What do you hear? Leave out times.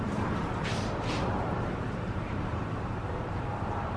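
A few sharp knocks and handling noises as a cardboard box and its packing are moved about by hand, over a steady low hum.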